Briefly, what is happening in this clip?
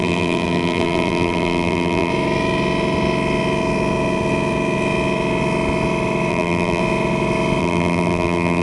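Boat engine running at a steady speed: an even drone with a high whine over it.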